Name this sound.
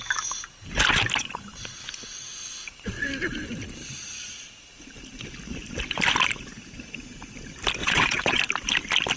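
air bubbles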